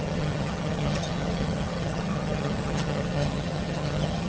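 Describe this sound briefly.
John Deere 6310 tractor's four-cylinder diesel engine running steadily under load while pulling a four-furrow plough. Its note shifts a little now and then.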